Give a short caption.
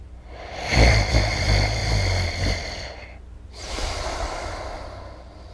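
A man snoring in his sleep in slow, heavy breaths.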